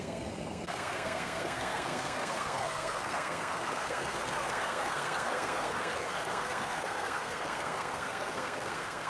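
Shallow rocky stream rushing over a small cascade of stones in a steady rush, which cuts in abruptly about half a second in.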